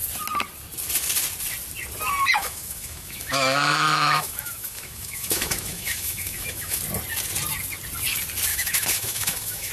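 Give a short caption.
Muscovy ducks feeding on maggots: a run of quick pecking clicks and rustling of a plastic bag and straw. Poultry calls break in.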